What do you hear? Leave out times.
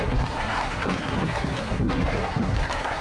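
Whitewater canoe-kayak run.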